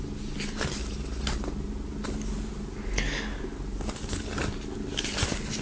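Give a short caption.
Pages of a printed CD booklet being turned and handled, with soft paper rustles and small taps, over a steady low hum.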